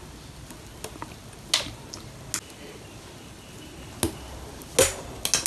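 Sharp snips and clicks of pliers cutting and stripping the insulation off thin wires: a handful of separate snaps, the loudest about four and a half seconds in, followed by a quick cluster of three or four.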